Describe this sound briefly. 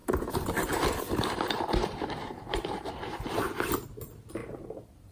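Hard plastic being handled: a pink plastic pig-shaped case is lifted, rattled and opened with rustling and scraping, with sharp plastic clicks.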